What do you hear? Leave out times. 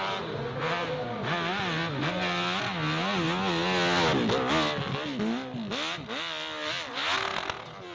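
Dirt bike engine revving hard while climbing a steep dirt hill.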